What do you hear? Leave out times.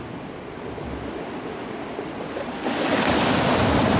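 Sea waves washing in over shallow water on a sandy beach.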